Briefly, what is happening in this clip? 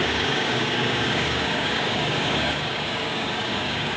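Manure dewatering screw press running: its electric motor and gear reducer give a steady machine hum with a low, uneven throb.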